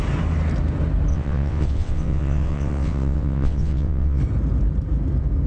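Steady low rumble of a car driving along a paved highway, heard from inside the car: engine and road noise.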